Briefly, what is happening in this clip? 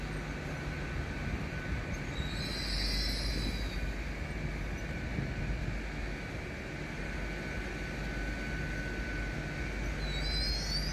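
LNER Class 800 Azuma bi-mode train running on its underfloor diesel engines: a steady low rumble, with two brief high squeals falling in pitch.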